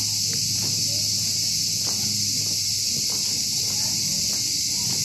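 Steady high-pitched insect chorus that does not change, with faint footsteps ticking underneath.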